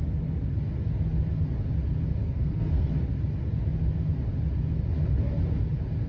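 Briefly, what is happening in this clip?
Steady low rumble inside an Airbus A320 cockpit as the jet taxis over concrete, with the engines running at low taxi power.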